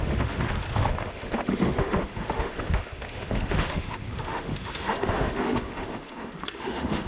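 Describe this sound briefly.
Mountain bike rolling fast down a rocky dirt trail: tyres crunching over dirt and stones and the bike rattling and clattering with irregular knocks as it hits rocks, over a steady low rumble.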